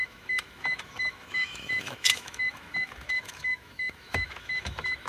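Car hazard-light flasher ticking evenly, about three short ticks a second, with scattered plastic clicks and knocks from the head unit being handled in the dash opening.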